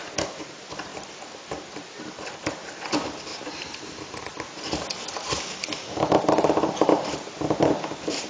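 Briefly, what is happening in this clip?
Small servos being pushed and wedged into a cut-down plastic RC helicopter frame by hand: scattered plastic clicks, taps and scrapes.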